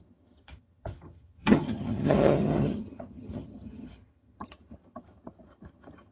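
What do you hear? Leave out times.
Hard 3D-printed plastic wheel parts clicking and clattering as they are handled and fitted together, in bursts of knocks.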